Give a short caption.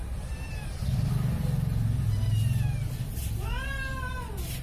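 Cat yowling: a series of long, drawn-out, wavering calls, rising and falling in pitch.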